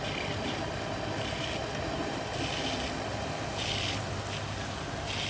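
Electric motor belt-driving a pond water pump, running with a steady hum, with a few brief hisses over it.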